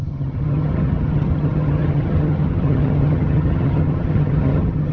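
Road and wind noise from a moving car, a steady low rumble that grows louder over the first second and then holds.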